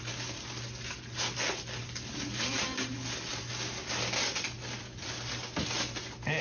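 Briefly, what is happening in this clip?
Plastic packaging crinkling and rustling in irregular bursts as an item is unwrapped by hand.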